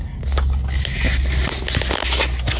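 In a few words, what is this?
handling noise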